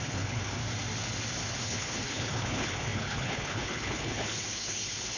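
Heavy diesel plant engines running steadily with a low hum, and a high hiss that grows stronger near the end.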